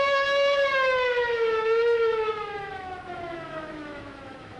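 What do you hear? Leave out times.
A siren wailing.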